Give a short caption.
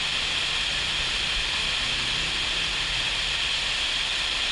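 Rain falling steadily over corrugated metal roofs: an even hiss with no let-up.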